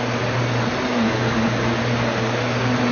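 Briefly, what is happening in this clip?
Black & Decker upright vacuum cleaner running on carpet: a steady motor hum over a whooshing rush of air.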